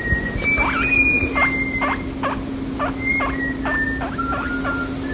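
Pet guinea pig squeaking back and forth with a man who whistles short high notes at it. From about half a second in to about four and a half seconds in, a run of about ten quick squeaks falls in pitch, with a low steady hum underneath.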